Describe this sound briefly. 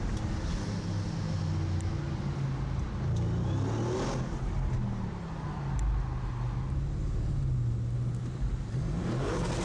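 Audi RS7 Performance's twin-turbo 4.0 V8 heard from inside the cabin while driving through town, its pitch rising and falling as it accelerates, eases off and shifts. A few brief louder swells come and go, as other traffic passes close by.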